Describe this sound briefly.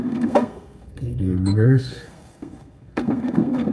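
Bernina sewing machine stitching a zigzag through a paraglider line with a fast, even needle rhythm.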